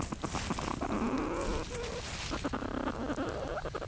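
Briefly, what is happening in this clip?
Platypuses moving about inside their nesting chamber: rustling and scratching in the dry leaves and sticks of the nest, with a few brief animal calls.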